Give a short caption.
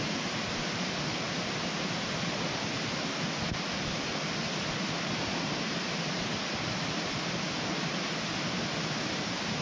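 Steady, unchanging hiss of outdoor background noise.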